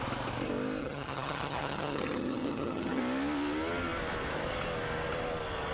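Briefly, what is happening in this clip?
KTM 300 two-stroke motorcycle engine, heard from on the bike, revving up and backing off again and again as the throttle is opened and shut.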